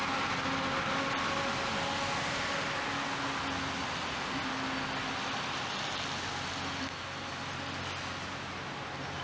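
Steady traffic and engine hum, with a low, even drone. A click about six and a half seconds in, after which it runs a little quieter.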